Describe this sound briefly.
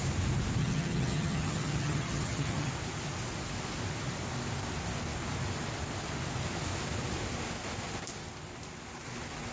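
Heavy rain pouring steadily.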